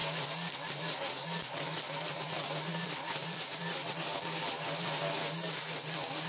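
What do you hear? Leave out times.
String trimmer (weed eater) engine running steadily at cutting speed, its line slashing through tall, thick grass, with the engine note wavering slightly as it works.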